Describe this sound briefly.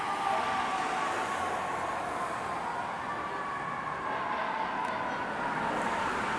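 Emergency sirens of a fire truck and an ambulance, wailing in slow rising and falling glides over traffic noise.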